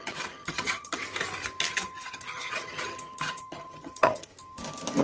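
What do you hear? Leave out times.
Wire balloon whisk beating whipped kidney-bean liquid (bean aquafaba meringue) in a plastic jug: fast, irregular clicking and tapping of the wires against the jug.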